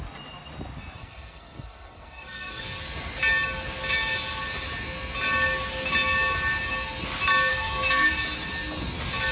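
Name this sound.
steam locomotive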